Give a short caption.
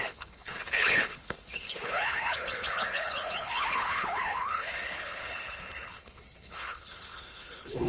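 Axial Wraith radio-controlled rock crawler's electric motor and drivetrain whining, the pitch rising and falling as the throttle changes.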